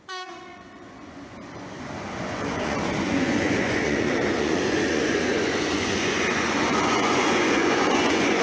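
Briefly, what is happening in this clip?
Intermodal freight train of pocket wagons carrying lorry semi-trailers rolling past close by: a steady, dense rumble and clatter of wagon wheels on rail.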